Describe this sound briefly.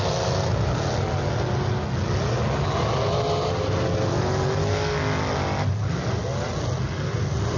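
Several V8 demolition derby cars revving hard together, their engine notes rising and falling over one another, with scattered bangs of cars hitting.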